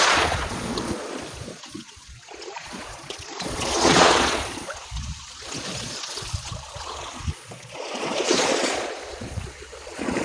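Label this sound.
waves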